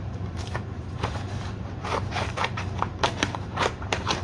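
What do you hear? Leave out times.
Construction paper being handled and set down on a table.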